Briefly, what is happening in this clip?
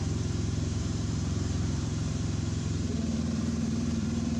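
A motor engine running steadily, its hum shifting slightly in pitch a few times.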